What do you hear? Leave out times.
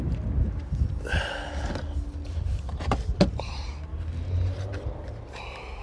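Wind buffeting the microphone as an uneven low rumble, with a few sharp clicks and knocks of handling in the background.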